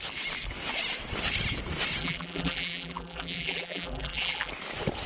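Fishing reel being cranked to retrieve the line, a raspy whirring that comes in short bursts about twice a second and stops near the end. Wind buffets the microphone underneath.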